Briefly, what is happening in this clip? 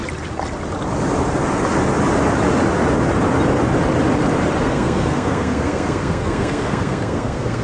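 Sea waves washing on a shore.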